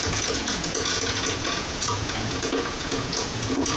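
Light, irregular clicks and taps, a few each second, of a hedgehog's claws on a wooden platform as it walks about.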